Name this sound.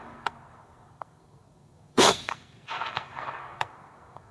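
rifle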